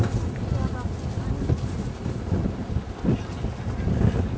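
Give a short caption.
Wind buffeting the microphone, a rumbling low noise that rises and falls with the gusts.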